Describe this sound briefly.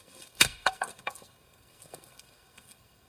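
Hatchet work on wood.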